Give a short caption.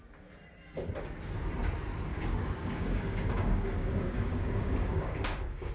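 Inside the cab of a 2004 Kone MonoSpace traction elevator.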